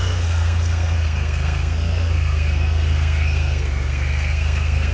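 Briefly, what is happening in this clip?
Off-road vehicle's engine running steadily as it drives along a muddy, snowy dirt track: a low, even drone with a thin high whine wavering above it.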